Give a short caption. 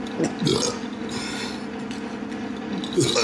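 A man burping after gulping soda from a can, a few short burps over a steady low hum.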